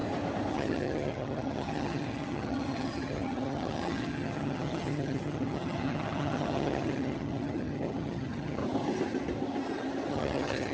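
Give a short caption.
Double-stack container cars of a long BNSF freight train rolling past, a steady rumble with the wheels clicking over the rail joints.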